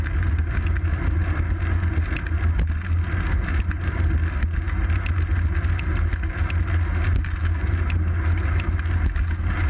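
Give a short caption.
Loud, steady low rumble of wind buffeting and road vibration picked up by a seat-post-mounted camera on a bicycle rolling along pavement, with faint small ticks and rattles throughout.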